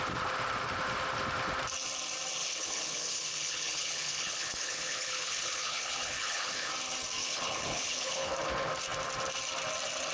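A large circular sawmill blade cutting through a log. About two seconds in, the low running of the machinery gives way to a high, steady hiss and whine that holds through the cut.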